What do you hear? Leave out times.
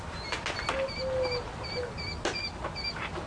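Birds calling.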